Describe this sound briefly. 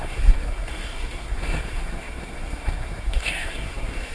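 Mountain bike rolling over a leaf-strewn dirt trail: a steady low rumble of the tyres and frame, with wind buffeting the microphone.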